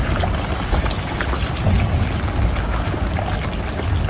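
Heavy rain falling: a steady hiss with many small drop hits scattered through it.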